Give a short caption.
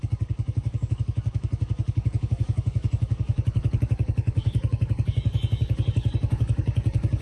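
Honda CG125 single-cylinder four-stroke engine running through an aftermarket silencer, idling with a steady, even exhaust pulse.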